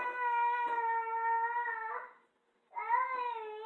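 A young child singing long held notes: one note lasting about two seconds, then a short break, then another held note that wavers a little in pitch.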